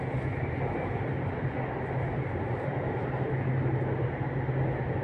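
Bangkok MRT subway train running through the tunnel, heard from inside the passenger car: a steady rumble of wheels and running gear with a constant low hum.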